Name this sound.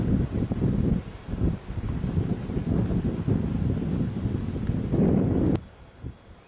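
explosion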